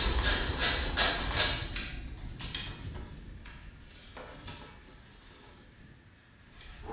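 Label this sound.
fret saw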